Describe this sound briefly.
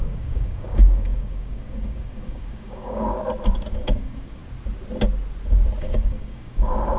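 Hands fitting a steel rod through the pressed-steel mast and fork carriage of a vintage Tonka toy forklift. There are metal clicks, taps and short scrapes over handling thumps.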